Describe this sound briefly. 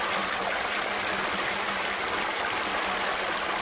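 Water spilling over a small stone weir into a rocky stream.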